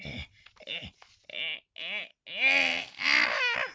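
A high voice giving a run of short panicked squeals and wails, the last two longer and loudest.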